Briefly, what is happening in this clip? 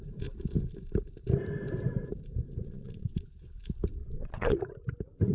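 Muffled underwater water noise: steady low rumbling and gurgling, broken by scattered short clicks.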